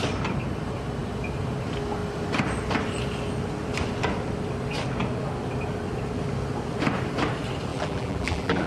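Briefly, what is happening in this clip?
A James Burns BB38A Wire-O closing machine running with a steady hum, while it is worked to close wire-bound books.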